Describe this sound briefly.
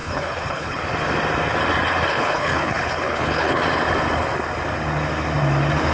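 Dump truck's Isuzu 6HK inline-six diesel, converted to an inline injection pump and fitted with a big turbo, running under way and growing steadily louder as the truck approaches.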